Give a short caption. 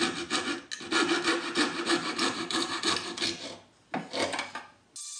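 Coping saw cutting 3/8-inch plywood by hand in quick, rhythmic back-and-forth strokes.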